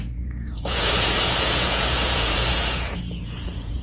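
A drag on a box-mod e-cigarette: a steady breathy hiss of air and vapor lasting about two seconds, with a faint thin whistle in it.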